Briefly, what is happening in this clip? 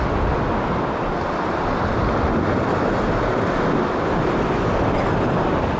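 Choppy sea surf washing on the shore, with wind buffeting the microphone: a steady rushing noise with no separate events.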